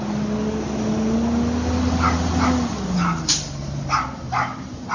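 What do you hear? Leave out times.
Garbage truck engine running with a steady whine that holds its pitch.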